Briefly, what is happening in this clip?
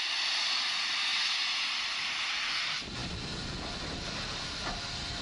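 Steam locomotive blowing off steam: a loud, steady hiss.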